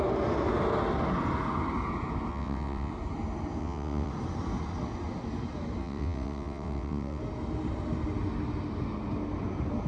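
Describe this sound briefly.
Deutsche Bahn ICE high-speed train pulling out of a station platform, rolling past with a steady rumble and a few sharp clicks.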